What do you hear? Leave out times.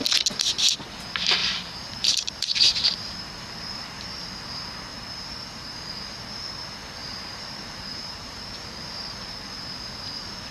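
A 1984 Panasonic Lancelot ceiling fan turns almost silently on low speed, its faint low hum lying under a steady high-pitched chirring of crickets.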